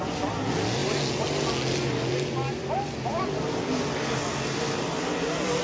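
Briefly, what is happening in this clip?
Dirt late model race car engine at racing speed on a qualifying lap, its pitch rising and falling as the car goes down the straights and backs off into the turns.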